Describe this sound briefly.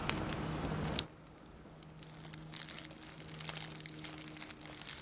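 Close-miked eating sounds: chewing and mouth clicks from biting into a soft steamed pork bun (siopao asado).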